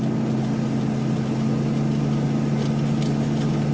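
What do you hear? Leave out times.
Steady hum of a car heard from inside the cabin while driving on a snowy road.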